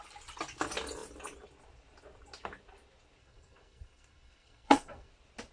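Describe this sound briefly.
Liquid collected by a DampRid moisture-absorber tub poured into a plastic bucket.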